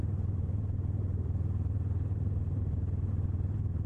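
Kawasaki ER-6n motorcycle's parallel-twin engine running steadily at low road speed, heard from the rider's seat as a loud, even low hum.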